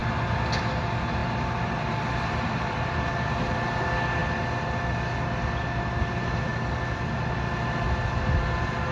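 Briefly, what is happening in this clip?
Steady low rumble of heavy work machinery running, with faint steady tones held above it.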